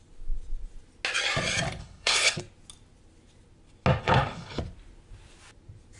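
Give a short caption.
Kitchen knife cutting through tomatoes and meeting a wooden cutting board.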